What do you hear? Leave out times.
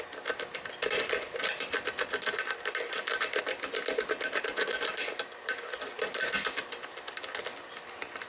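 Steel lock pick rocked up and down against the pin tumblers in the paracentric keyway of a Best interchangeable-core lock under tension: a rapid run of small metallic clicks as the pins are bounced toward the shear lines.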